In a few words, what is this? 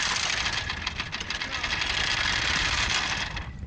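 anchor chain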